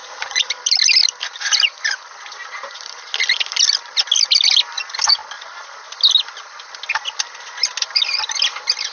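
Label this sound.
chewing chips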